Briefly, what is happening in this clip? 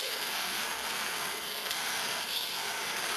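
Propane hand torch burning with a steady hiss, its flame held on an aluminum part to heat it for aluminum welding rods.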